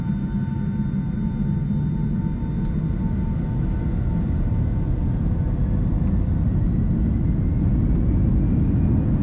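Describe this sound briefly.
Boeing 757-300 jet engines spooling up, heard from a cabin window seat over the wing.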